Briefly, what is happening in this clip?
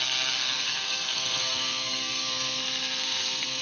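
200 W Gaussian-beam cleaning laser ablating paint and rust from a steel part: a steady hiss, high in pitch, over a hum of several steady tones that fade in and out.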